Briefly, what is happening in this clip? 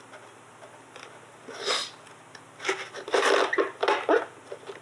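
Handling sounds of thumbs rubbing and pressing wet vinyl graphics onto a hard plastic RC truck body: scattered light clicks and rustles.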